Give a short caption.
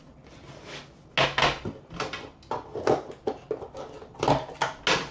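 Hands unwrapping a shrink-wrapped hockey card box and opening its metal tin: irregular clicks, crinkles and scrapes of plastic wrap and the tin's lid and box being handled.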